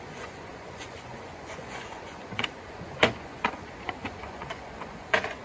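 Metal camp gear being handled: a string of sharp clicks and clacks from a folding metal frame between about two and a half and five and a half seconds in, the loudest two about two seconds apart. Underneath, the steady rush of a shallow creek.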